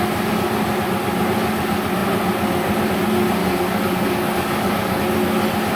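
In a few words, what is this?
air compressor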